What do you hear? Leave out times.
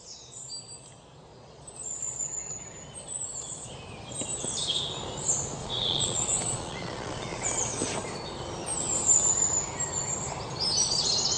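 Small songbirds chirping and trilling, several at once, over a faint steady hiss.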